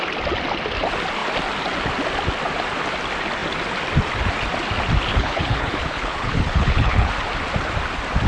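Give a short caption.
Steady rush of running water, like a stream.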